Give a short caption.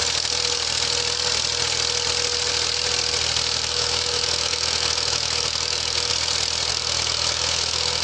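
Massey Ferguson 240 tractor's three-cylinder diesel engine running steadily under load as it pulls a cultivator through tilled soil.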